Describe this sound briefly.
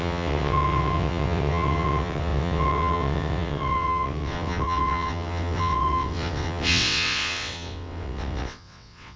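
Semi-truck tractor's diesel engine running while the truck moves.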